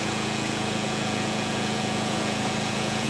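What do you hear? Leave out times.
A small engine running steadily, an even hum with hiss over it.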